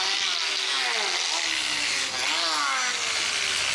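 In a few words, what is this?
electric planer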